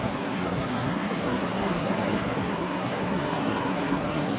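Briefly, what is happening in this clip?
Steady, even hiss of background noise with no distinct knocks, clicks or voices.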